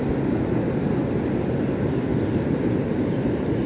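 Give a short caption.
Steady rushing of a fast river current flowing around a wading angler's legs, an even low noise with no breaks.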